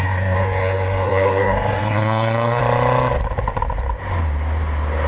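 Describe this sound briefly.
Mini Clubman R55 engine and stock exhaust under way.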